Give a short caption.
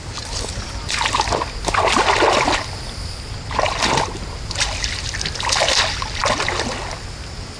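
Irregular splashing at the water's surface as a small hooked carp is pulled in on a bottom line. Several short splashes come first.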